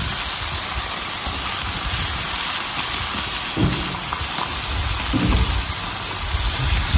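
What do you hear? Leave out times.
Sausage and bacon sizzling on a Blackstone griddle's flat steel top.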